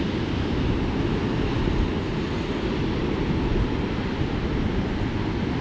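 Wind buffeting the microphone outdoors: a steady, uneven low rumble with a fainter hiss above it.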